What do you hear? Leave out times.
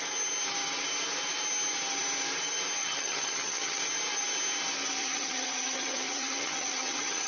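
Kirby Avalir vacuum cleaner running steadily, its hose attachment in use, a constant rush of air with a steady whine.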